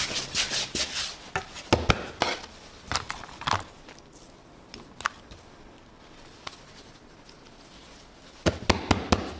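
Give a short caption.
Food being worked by hand on a work surface: rapid rubbing and scraping with many small knocks.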